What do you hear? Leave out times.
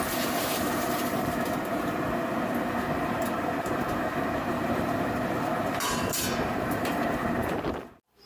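Traeger pellet grill running with a steady hum.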